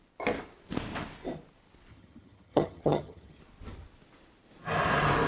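Solid-wood joint pieces handled on a wooden workbench: a few short wooden knocks, then a louder wood-on-wood sliding scrape lasting under a second near the end.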